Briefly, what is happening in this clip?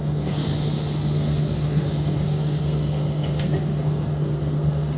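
Steady low engine hum from inside a city bus.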